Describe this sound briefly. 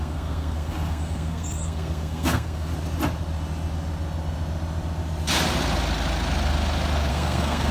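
Multiple tie tamper track machine running with a steady low diesel drone.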